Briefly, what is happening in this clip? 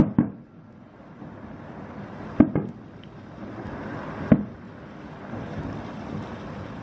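Aerial fireworks shells bursting.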